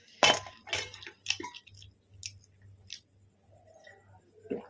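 A person eating, heard up close: chewing and mouth clicks as a few short separate sounds, the loudest about half a second in, then drinking from a glass near the end.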